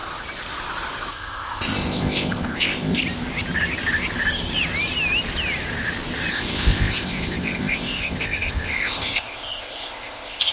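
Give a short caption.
Outdoor ambience of many small birds chirping and singing, in three cut-together takes.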